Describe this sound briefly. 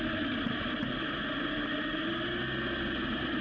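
Honda CB750 four-cylinder motorcycle engine running at low road speed, heard from the bike itself over a steady rushing noise.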